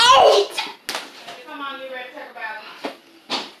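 A child's wordless effort sounds during burpees: a loud cry falling in pitch just after the start, then a long strained whine. A few sharp thumps fall between them.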